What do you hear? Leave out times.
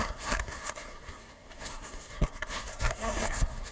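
Irregular knocks, scrapes and thumps.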